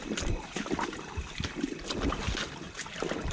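Shallow rocky stream water splashing and trickling as someone wades through it and works a hand net in the water, with many short splashes and knocks throughout.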